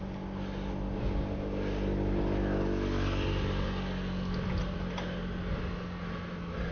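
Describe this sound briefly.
A motor vehicle passes close by.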